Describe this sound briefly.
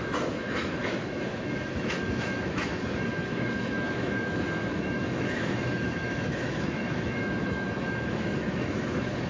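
Freight train of tank cars rolling past at steady speed: a continuous rumble with wheel clatter over the rail joints, a few sharp clicks, and a steady high tone running over it.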